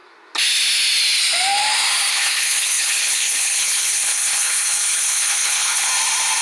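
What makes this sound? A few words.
plasma cutter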